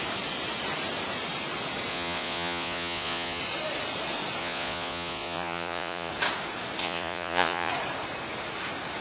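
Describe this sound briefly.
Steady hiss and running noise of bottling-plant machinery in the palletizing and stretch-wrapping area.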